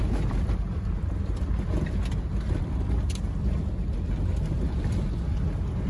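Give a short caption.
Steady low rumble of a car driving on a gravel road, engine and tyre noise heard from inside the cabin.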